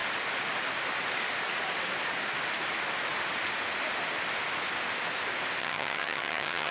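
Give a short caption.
Heavy rain falling on oil palm fronds and wet ground: a steady, even hiss that holds at the same level throughout.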